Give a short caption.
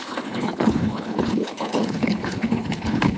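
Footsteps crunching on a gravel path while walking, an uneven run of scuffs and knocks.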